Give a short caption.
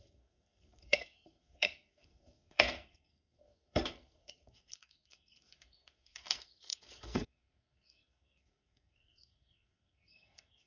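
Hand work on a pedal tractor's metal wheel: irregular clicks, taps and knocks as a small metal hubcap is pressed on and worked with pliers and hand tools.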